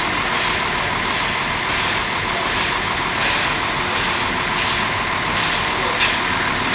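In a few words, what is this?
steam locomotive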